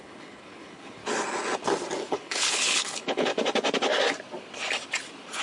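Cardboard phone retail box being opened and its paper insert handled by gloved hands: rustling and scraping of card, with a quick run of small clicks a little past the middle. It starts after about a second and a half of quiet.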